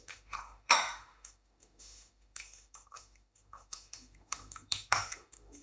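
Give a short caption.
Three raw eggs being beaten with a silicone-coated whisk in a bowl: a quick, irregular run of clicks and taps of the whisk against the bowl, with a few louder knocks.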